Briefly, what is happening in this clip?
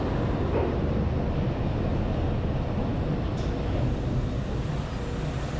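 Scania S650 V8 truck engine running steadily at low speed as the loaded cement tanker rolls slowly forward.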